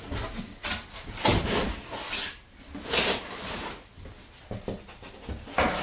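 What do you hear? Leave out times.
Handling sounds as a model airplane fuselage is lifted out of a cardboard box: scattered rubbing and scraping against the cardboard.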